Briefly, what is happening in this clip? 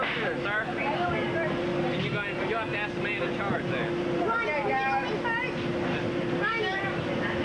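Many young people's voices talking and calling out over one another, some high and excited, with no one voice standing out. A steady hum runs underneath.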